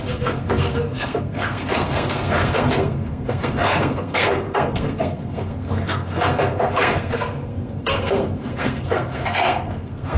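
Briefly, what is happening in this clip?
A flat metal blade scraping and prying at the seam between a Kenmore top-loading washer's top panel and its plastic console end cap, giving irregular clicks, scrapes and small knocks as she works at the hidden clips.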